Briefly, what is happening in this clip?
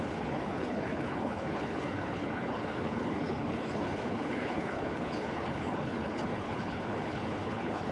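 JR Central 373 series electric train running steadily at speed through a long tunnel, heard from inside the car: a loud, even rumble of wheels on rail and running gear that does not change.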